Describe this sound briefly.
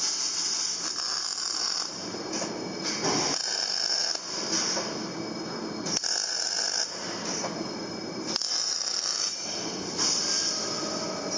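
MIG welding on steel rods: a loud, crackling hiss from the welding arc, going in a series of short runs that start and stop abruptly.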